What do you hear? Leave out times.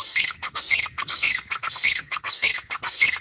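Grey francolin (teetar) calls played as a lure.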